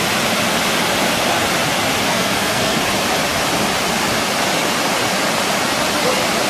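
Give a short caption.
Waterfall pouring off a rock cliff into a pool: a steady, even rush of falling water.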